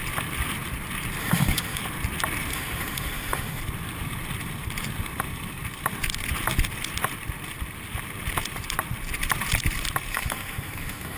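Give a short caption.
Mountain bike rolling over a rocky dirt trail: a steady rumble of knobby tyres on gravel with frequent clatter and knocks from the bike over rocks and bumps. Wind noise on the microphone runs under it.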